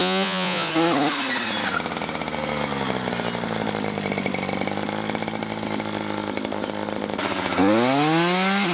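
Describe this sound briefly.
Stihl FS 240 C-E two-stroke brushcutter cutting through sapling stems and brush.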